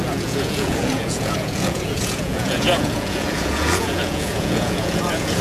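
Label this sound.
car engine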